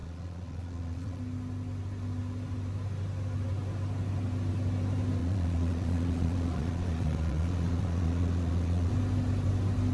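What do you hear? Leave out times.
1998 Chevrolet Tahoe's engine idling steadily.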